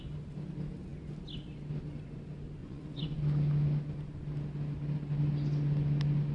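A steady low motor hum that grows louder about three and a half seconds in. A short high bird chirp comes four times over it.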